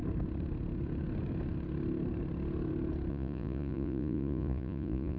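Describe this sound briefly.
ATV engine running at a steady pitch.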